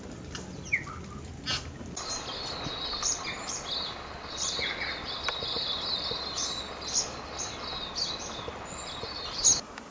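Birds chirping in bush: a few scattered chirps, then about two seconds in a dense chorus of many short high chirps and calls that starts and cuts off abruptly near the end.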